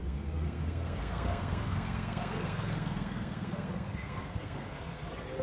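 A motor vehicle's engine running close by, a low rumble that is strongest in the first half and eases off toward the end, with faint voices over it.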